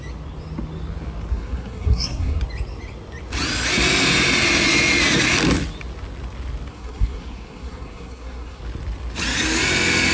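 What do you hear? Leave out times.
Cordless drill driving screws to fix a heavy-duty hinge to a PVC gate.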